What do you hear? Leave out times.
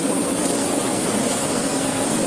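Steady machinery din of a steel billet continuous casting plant: a constant low hum under a broad hiss, unchanging throughout.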